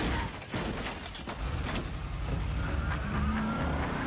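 Action-film car scene sound: sharp clattering impacts in the first second and a half, then a muscle car's engine revving up with a steadily rising pitch and a faint tyre squeal over it.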